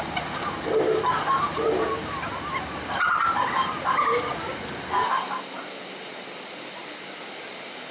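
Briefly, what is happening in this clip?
Shepherd-type dog whining and yipping in many short, high-pitched bursts, with a few sharp clicks of a training clicker.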